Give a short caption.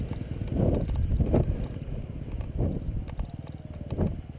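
Mountain bike riding fast downhill on a dry dirt trail: tyres running over loose dirt and stones and the bike rattling, with sharp knocks over bumps and a low rumble of wind on the camera's microphone that rises and falls in surges.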